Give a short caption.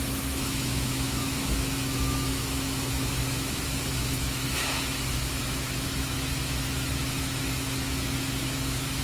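Large Husky hydraulic plastic injection molding machine running: a steady machine hum holding a couple of constant tones.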